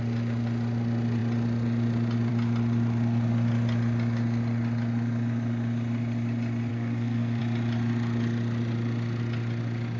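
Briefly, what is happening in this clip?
1909 Hoover Model O electric suction sweeper switched on with a click.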